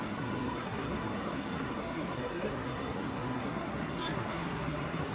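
Steady, even room noise hiss and hum with no speech, a faint steady tone running through it, and two tiny high chirps, one just after the start and one about four seconds in.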